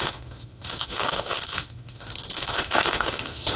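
Foil wrapper of a Yu-Gi-Oh! Toon Chaos booster pack crinkling and tearing as it is pulled open by hand, in several short crackling bursts.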